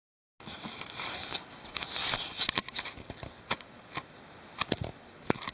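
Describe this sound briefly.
Handling noise from a handheld camera being moved and turned around.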